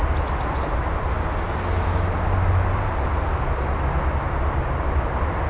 Diegem, the abandoned house.
Diegem, la maison abandonnée.
Machelen, Belgium, 25 November 2008